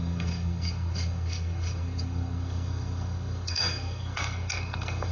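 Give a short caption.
Light metallic clicks and taps of small parts being handled and fitted on a Carter BBD carburetor body.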